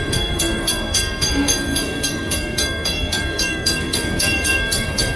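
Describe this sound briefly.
WCH mechanical crossing bell ringing in rapid, even strikes while loaded tank cars and covered hopper cars roll slowly over the crossing with a low, steady rumble of wheels on rail.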